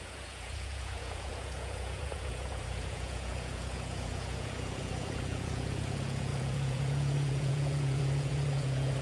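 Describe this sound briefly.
Small creek running steadily.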